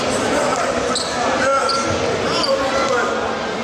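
Basketballs bouncing on a hardwood court, with crowd chatter echoing through a large arena.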